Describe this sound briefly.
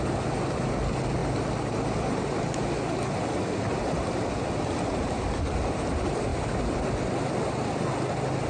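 Steady rush of running water, an even noise with no breaks.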